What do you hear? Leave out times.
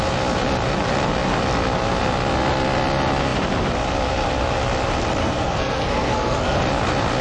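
Winged dirt kart's single-cylinder engine at racing speed, heard from onboard.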